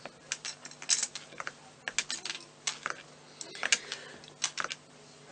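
Irregular light clicks and taps as a small rolling pin is rolled back and forth over sugar paste on a paste board.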